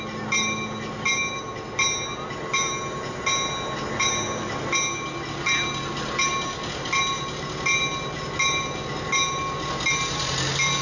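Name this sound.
locomotive bell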